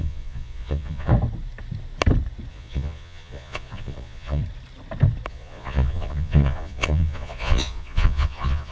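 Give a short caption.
Malibu kayak on the water: water slapping against the hull, with frequent irregular knocks and clicks.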